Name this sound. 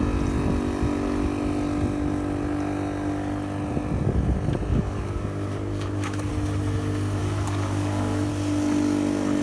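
outboard motor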